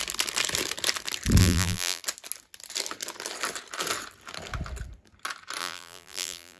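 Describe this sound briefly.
Thin clear plastic parts bag crinkling as it is squeezed and pulled at, with spells of tearing as it is worked open with some trouble.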